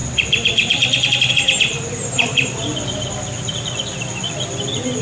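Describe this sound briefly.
Cucak jenggot (grey-cheeked bulbul) giving its 'besetan' call.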